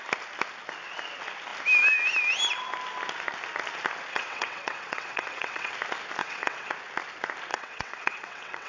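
Audience applauding, a dense patter of many hands clapping. A few cheers and a loud, wavering high whistle rise above the clapping about one and a half seconds in.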